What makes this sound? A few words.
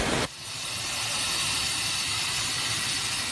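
plasma cutter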